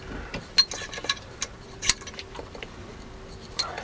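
Scattered sharp metallic clicks and clinks of a hand tool working on a Land Rover Discovery 2's brake caliper as the piston is squeezed back in, pushing the old brake fluid out. The clicks come irregularly, with a quick cluster of them near the end.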